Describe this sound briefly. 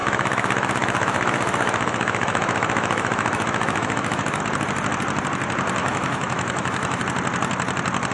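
Light aircraft's piston engine and propeller running with air rushing past, heard from outside beside the cowling; the engine runs steadily at reduced power.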